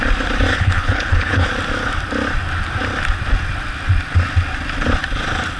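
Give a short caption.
Enduro motorcycle ridden fast along a rough forest singletrack, heard from a helmet-mounted camera: the engine runs under steady wind noise, with frequent low thumps and clatter from the bumpy trail.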